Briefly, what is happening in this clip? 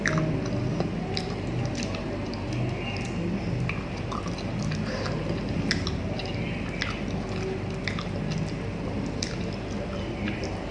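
Close mouth sounds of a person eating rice and curry by hand.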